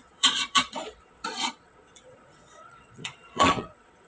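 Metal spatula knocking and scraping against a wok while stirring chicken pieces in a little broth: a few short clatters, the loudest about three and a half seconds in.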